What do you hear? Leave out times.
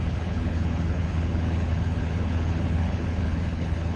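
Cessna 172's piston engine and propeller droning steadily in flight, heard from inside the cabin, with a low, even hum and a hiss of air over the airframe.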